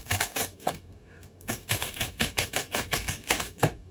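Perforated cardboard tear strip on an Amazon mailer being ripped open by hand: a quick run of small ripping clicks, about six a second. It pauses for under a second about a second in, then carries on until shortly before the end.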